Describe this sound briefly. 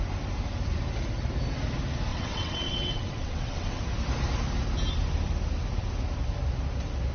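Steady low rumble of street traffic.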